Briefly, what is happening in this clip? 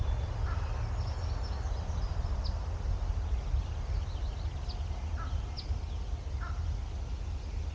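Countryside outdoor ambience: a steady low rumble under scattered short bird chirps and calls.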